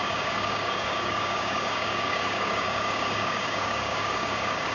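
BMW six-cylinder engine idling steadily, with a thin steady high whine over it. The oil cap has been refitted after a simulated vacuum leak, and the idle is settling back from lean to normal mixture.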